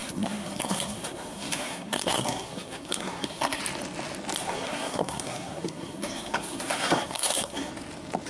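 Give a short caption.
Hand crumbling and squeezing wet, dusty charcoal slabs in a plastic tub.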